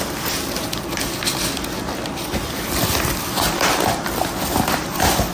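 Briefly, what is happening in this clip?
Padded plastic mailer crinkling and tearing as it is ripped open by hand, in irregular rustles with a few short, louder rips.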